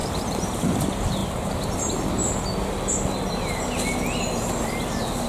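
Songbirds in the trees chirping and whistling in short, scattered calls over a steady low outdoor rumble.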